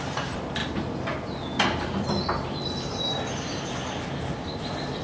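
A few light clicks and knocks of metal engine and frame parts being shifted by hand, the strongest about two seconds in, over faint high-pitched chirps.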